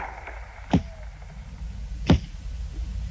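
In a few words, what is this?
bangs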